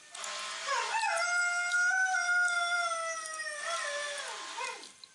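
A dog howling: one long howl that starts with a short rise in pitch, holds nearly level, then slides down and trails off near the end.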